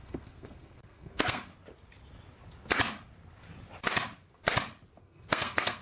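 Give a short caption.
Pneumatic nail gun firing nails into wood: sharp shots, each with a short puff of air.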